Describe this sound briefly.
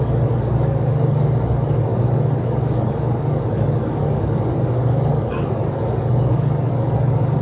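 Steady low engine drone with road noise, heard from inside a moving vehicle.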